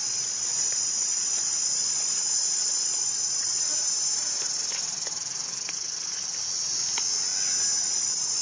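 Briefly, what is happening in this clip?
Chorus of forest insects: a steady, high-pitched shrill.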